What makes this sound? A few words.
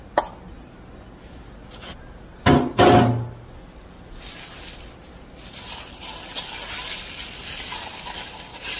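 meat marinating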